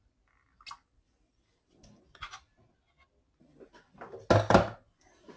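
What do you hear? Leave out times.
Bench handling sounds as the soldering iron and hands are moved off a circuit board.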